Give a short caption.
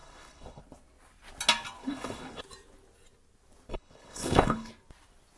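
Handling noises from a motorcycle tyre, inner tube and spoked wheel rim being worked apart by hand: rubbing and scuffing with a few sharper knocks.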